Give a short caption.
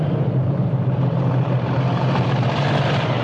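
Tanks on the move: a steady low engine drone with a broad noisy rush over it, holding at much the same level throughout.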